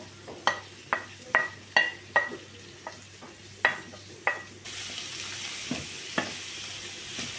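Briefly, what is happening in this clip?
A knife chopping green peppers on a wooden cutting board, a run of sharp clicks.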